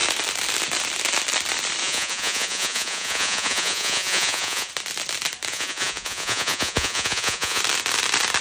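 Ground fireworks spraying sparks with a dense, continuous crackle that thins into separate pops in the second half, with one louder bang about six and a half seconds in.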